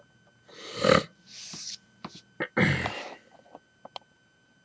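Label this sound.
breathing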